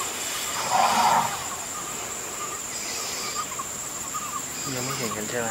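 Grassland ambience: a steady high insect drone with repeated small bird chirps. A short, louder rough call comes about half a second in, and a low, voice-like sound near the end.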